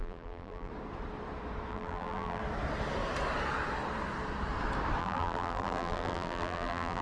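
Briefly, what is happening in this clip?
Road traffic passing close by, car after car, each one's tyre and engine noise swelling and fading.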